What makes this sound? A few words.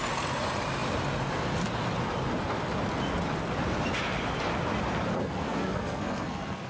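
vehicle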